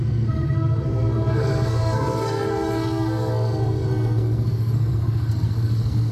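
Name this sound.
freight train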